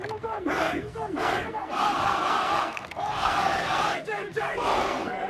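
A football team yelling together in a huddle: a few short group shouts, then two long, loud shouts in unison in the middle.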